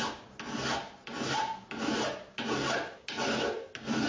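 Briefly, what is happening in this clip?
A few small handling sounds.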